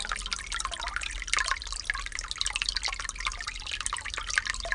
Kupiškis, Lithuania, stramlet
stramlet at the hillfort
Panevėžio apskritis, Lietuva, September 2022